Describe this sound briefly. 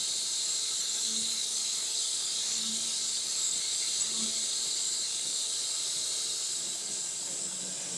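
Air-cooled spindle of a 4-axis CNC router running at high speed while it carves the side edge of a wooden board: a steady high-pitched whine and hiss.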